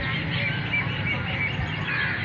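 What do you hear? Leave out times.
Crows cawing, with other birds calling in short repeated notes, over a low steady rumble.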